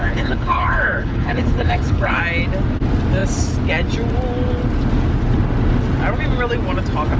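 A woman talking over the steady low rumble of a moving car, heard from inside the cabin.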